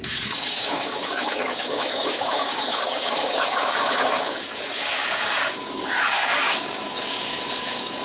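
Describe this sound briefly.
CNC plasma torch recutting holes in quarter-inch mild steel on a 60 amp unshielded consumable.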